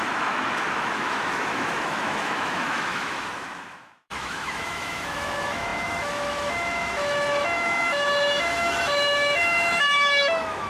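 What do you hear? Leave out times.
Emergency vehicle sirens on UK response vehicles: fast yelp and slower wail sweeps, with loud traffic noise in between. After a break, a police car's two-tone hi-lo siren alternates between two notes.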